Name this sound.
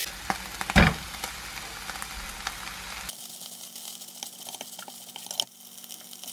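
frying pan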